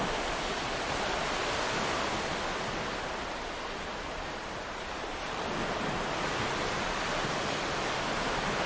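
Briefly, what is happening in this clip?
Ocean surf on a beach.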